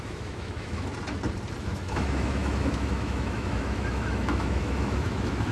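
Heavy diesel engine of earthmoving machinery running with a low rumble that grows louder about two seconds in.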